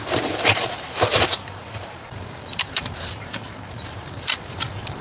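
Hand-work noises from fitting a water pipe: rustling and scraping for about a second and a half, then a few sharp clicks and taps, the loudest about three-quarters of the way through.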